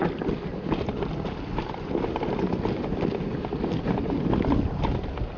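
Mountain bike riding over a bumpy dirt trail: tyre noise on the ground with frequent irregular rattles and clicks from the bike over bumps, and wind on the microphone.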